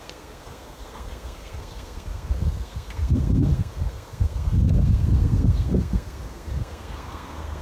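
Wind buffeting an outdoor microphone: an irregular low rumble in gusts that builds about one and a half seconds in, is strongest around the middle, and dies away near the end.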